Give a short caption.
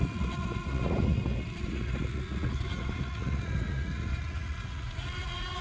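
Small electric gear motors of a 1/24 scale CAT 336 RC excavator whining steadily as the boom, arm and bucket move, the pitch shifting each time a different motion starts.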